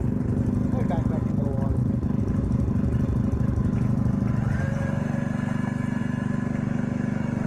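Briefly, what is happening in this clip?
ATV engine running steadily as the four-wheeler is driven through shallow creek water.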